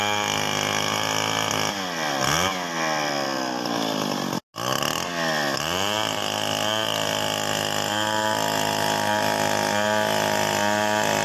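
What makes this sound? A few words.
chainsaw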